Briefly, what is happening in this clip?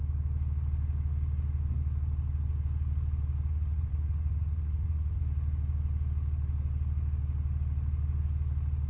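An engine idling steadily with a low drone.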